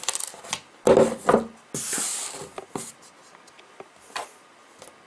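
Clicks and sharp snaps of a crimp tool's cutter trimming the untwisted CAT5 wire ends, the loudest snaps about a second in. A short plastic crinkle follows, then scattered handling clicks.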